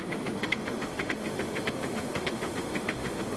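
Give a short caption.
Live-steam model of a South African Railways Class 15F locomotive hauling nine loaded passenger trolleys.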